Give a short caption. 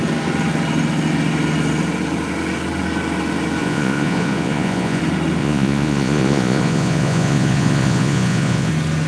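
Kubota BX23S compact tractor's three-cylinder diesel running at a steady speed, its sound swelling and fading as it moves back and forth clearing snow.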